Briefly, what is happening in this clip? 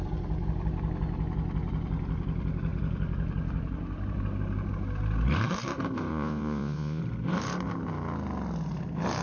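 Dodge Challenger 392's 6.4-litre HEMI V8, exhaust with its mid-mufflers deleted, idling.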